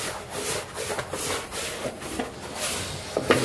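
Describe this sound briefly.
Sponge rubbing back and forth over a plastered wall, washing it down with primer mixed with water.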